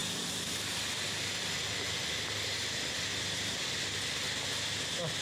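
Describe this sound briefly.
Steady chorus of insects chirring, holding at an even pitch and level, with a faint low hum underneath and a few soft clicks.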